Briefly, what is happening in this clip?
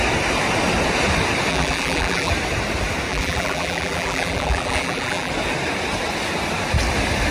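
Steady wash of sea surf on a beach, with low gusts of wind buffeting the microphone now and then.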